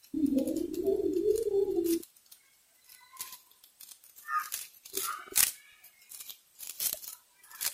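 Paper crinkling and rustling in short, sharp crackles as hands shape and press together the yellow petals and green leaves of a handmade paper flower. Near the start there is a low, wavering hum-like sound lasting about two seconds.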